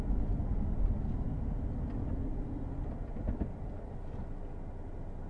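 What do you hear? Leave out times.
Car engine and road noise heard from inside the cabin, a steady low rumble that eases off as the car slows to a stop.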